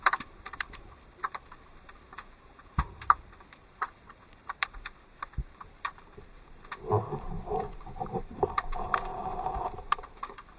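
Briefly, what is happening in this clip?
Underwater sound heard through a GoPro's waterproof housing: scattered sharp clicks and ticks over a faint hiss, with a couple of louder stretches of rushing noise.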